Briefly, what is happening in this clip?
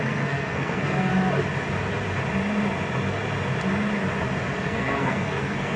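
FDM 3D printer running a print: its stepper motors give short, shifting whining tones as the print head moves back and forth, over a steady hum.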